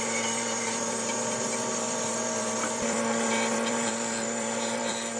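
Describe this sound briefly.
Irregular knocks and clicks of hand work on wood.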